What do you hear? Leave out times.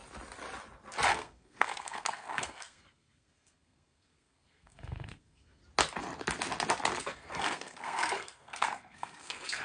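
Bursts of rustling and scratching as a wand toy is swished and dragged over tatami mats and a cat pounces and scrabbles after it.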